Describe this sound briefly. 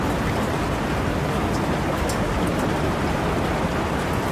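Steady rain falling, with individual drops ticking sharply now and then.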